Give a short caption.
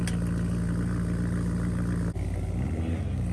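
Car engine idling with a steady drone.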